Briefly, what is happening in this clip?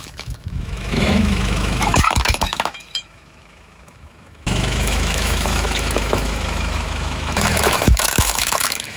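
A car tyre rolling slowly over things laid on asphalt, in several short cuts: a low rumble of the tyre on the road, soft squashing of jelly, and sharp cracks and crunches as brittle things, among them a plate, break under the wheel.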